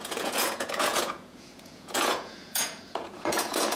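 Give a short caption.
Metal kitchen utensils clinking and rattling against each other and a plastic cutlery organizer tray as they are set into a drawer, in a string of short clatters with brief pauses.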